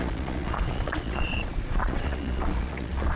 “Sunsetsound 2020, Levice” a soundwalk in four movements: September 5th & December 21st 2020. SCROLL DOWN FOR MORE INFOS - “Sunsetsound 2020, Levice” a soundwalk in four movements: second movement